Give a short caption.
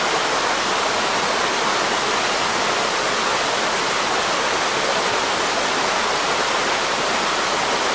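Steady rush of a waterfall splashing down a rock face.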